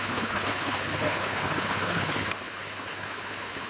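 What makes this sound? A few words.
river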